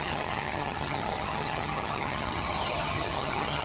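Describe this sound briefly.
Large Caterpillar crawler dozers working under load, their diesel engines running steadily with the noise of tracks and earth being pushed.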